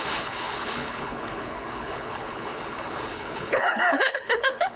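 A quick run of about six short, high-pitched vocal bursts from a person near the end, over a steady hiss.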